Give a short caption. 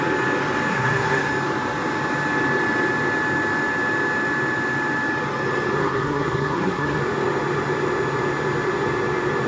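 Electric blower running steadily, pushing air through a sheet-metal venturi burner box: a steady rush of air with a high motor whine.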